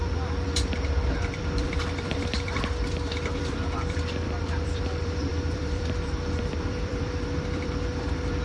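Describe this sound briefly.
Cabin of a moving passenger train: a steady low rumble with a constant hum, and a few scattered clicks and knocks.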